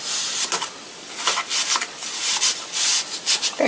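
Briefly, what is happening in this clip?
Paper and cardstock handled and rubbed by hand, a soft rustling.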